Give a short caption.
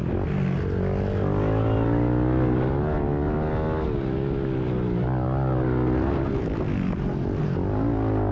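Small pit bike engine running at full race pace.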